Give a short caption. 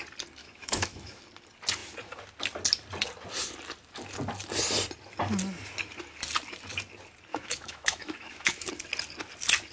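Close-miked eating: wet chewing, lip smacks and slurps of boiled beef shank and tendon, with fingers pulling meat off the bones, in many short, irregular clicks.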